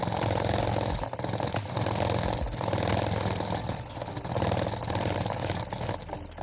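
Bicycle rolling fast over a path of concrete grass-grid pavers: a continuous rough drumming of the tyres with the bike rattling over the rapid bumps, easing briefly a few times.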